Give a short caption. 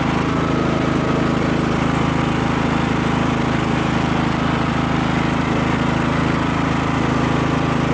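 Craftsman LT1000 lawn tractor's engine running steadily as the tractor is driven along.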